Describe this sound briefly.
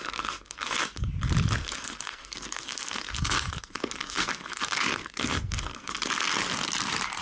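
Paper courier envelope being torn open and crumpled by hand, with a few soft low thumps.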